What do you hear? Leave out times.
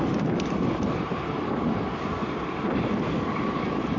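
Wind buffeting the microphone over a steady rush of choppy harbour water.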